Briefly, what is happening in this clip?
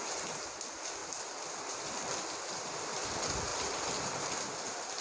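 Heavy rain pouring down steadily: a dense, even hiss of rain with fine pattering of drops on surfaces.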